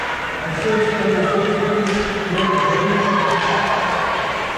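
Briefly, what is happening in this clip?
An amplified voice over the arena's public-address system echoing around the rink, likely the goal announcement. A few sharp clicks, such as sticks or the puck on the ice, sound during it.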